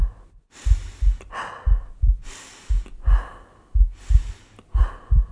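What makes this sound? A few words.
heartbeat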